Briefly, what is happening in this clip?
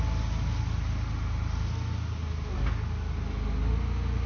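Diesel engine of a large farm tractor running steadily under load while pulling a disc harrow through a field.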